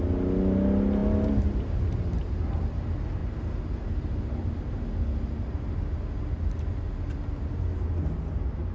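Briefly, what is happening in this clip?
BMW M140i's turbocharged 3.0-litre straight-six revving up hard and falling back again several times, over a steady low rumble.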